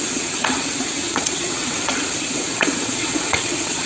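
Footsteps climbing stone stairs: a sharp tap about every two-thirds of a second, six in all, over a faint steady hiss.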